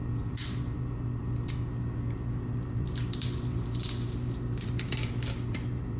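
Handheld garlic press being worked: one sharp click about half a second in, then a run of small clicks and scrapes as a garlic clove is squeezed through the press and the pressed garlic is scraped off.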